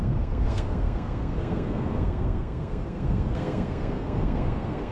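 Ocean surf breaking and washing over coastal rocks, with wind buffeting the microphone.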